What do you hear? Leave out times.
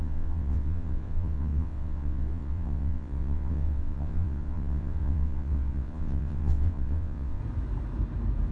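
Road and drivetrain noise heard inside the cabin of a 2012 Nissan Sentra 2.0 driving at around 30 to 35 mph: a steady low rumble with bumps.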